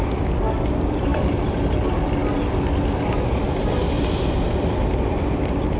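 Wind buffeting the camera's microphone during a bicycle ride, with bicycle tyres hissing on wet asphalt; the hiss swells briefly about three and a half seconds in.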